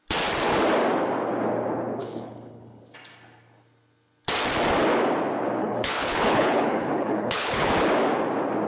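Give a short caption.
AKS-74U carbine in 5.45×39 firing.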